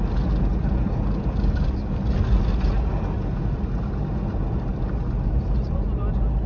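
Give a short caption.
A vehicle driving over a desert dirt track: a steady low rumble of engine, tyres and wind without letup.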